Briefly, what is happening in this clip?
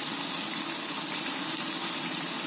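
Chana dal vadas deep-frying in hot oil: a steady bubbling sizzle through the whole stretch, with a few light clicks.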